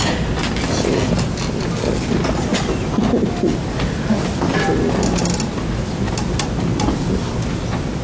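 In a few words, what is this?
room noise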